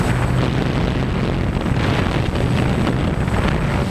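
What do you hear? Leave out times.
DJI Phantom quadcopter's motors and propellers running in flight, a steady whirring hum picked up by the camera mounted on the drone.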